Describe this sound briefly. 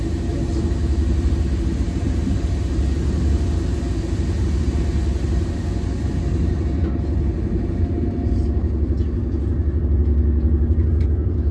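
Steady low rumble of a passenger train carriage running along the rails.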